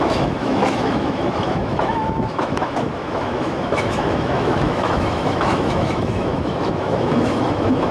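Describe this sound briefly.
2 ft narrow-gauge railway carriages rolling, wheels clicking steadily over rail joints and points with brief faint wheel squeal now and then.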